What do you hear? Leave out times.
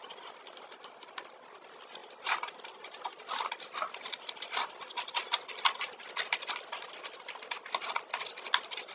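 A person chewing with the mouth open and smacking the lips while eating chicken curry and rice by hand: a dense run of irregular wet clicks and smacks.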